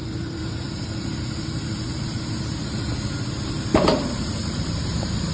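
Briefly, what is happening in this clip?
Wire heat-shrink tubing inserting and heating machine at work.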